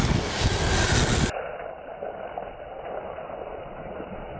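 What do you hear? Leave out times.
Heavy wind buffeting on the microphone of a camera riding on a fast-moving e-bike off-road, with a faint rising whine from the motor early on as it speeds up and scattered small clicks.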